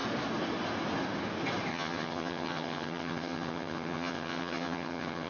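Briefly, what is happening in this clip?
A long intermodal freight train of container wagons rolls past at steady speed: a continuous rumble with many irregular clicks of wheels passing over rail joints.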